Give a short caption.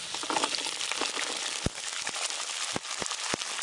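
Whole peeled shallots dropped into hot oil in a clay pot and sizzling.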